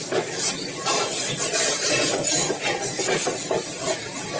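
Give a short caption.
Chalk writing on a blackboard: faint, short, irregular scratching strokes.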